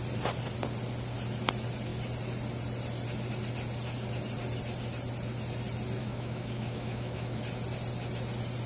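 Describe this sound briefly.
Steady, high-pitched chirping of insects over a low hum.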